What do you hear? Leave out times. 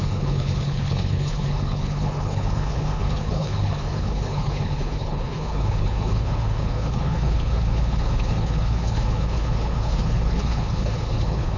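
Dacia Duster running at low speed on a rough dirt track, heard from inside the cabin: a steady low engine and road rumble.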